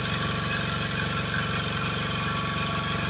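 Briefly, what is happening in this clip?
An engine running steadily at idle.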